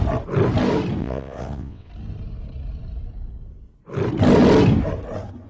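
A loud, rough roar in repeated bursts. Two long bursts come near the start, then a weaker stretch, then another strong burst about three and a half seconds in.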